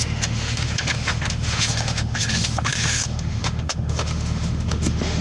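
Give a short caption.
Handling of a plastic DVD case, disc and paper insert: scattered clicks, snaps and rustling.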